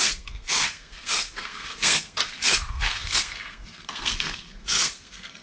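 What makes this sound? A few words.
spray can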